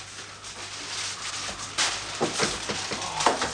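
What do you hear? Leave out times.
A metal spoon scraping and knocking against a plate and a plastic bottle, with irregular clicks, taps and scrapes of handling.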